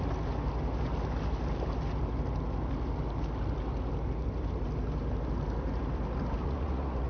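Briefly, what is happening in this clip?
Passing tanker's engine giving a low, steady drone with some water noise.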